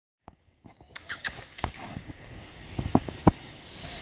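Light, scattered taps, scrabbling and a few sharper knocks of a kitten's paws and a toy on a hardwood floor during play.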